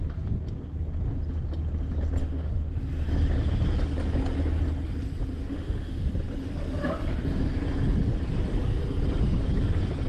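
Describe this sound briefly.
Mountain bike rolling fast down a dirt and gravel trail: a steady rush of tyre noise over the ground, with frequent sharp clicks and rattles from the bike.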